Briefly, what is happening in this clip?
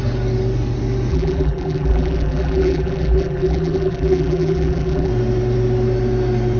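Combine harvester running, heard from inside its cab: a steady low engine hum.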